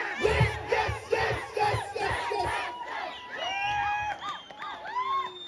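Concert crowd cheering and shouting, many voices at once at first, thinning to a few long held shouts.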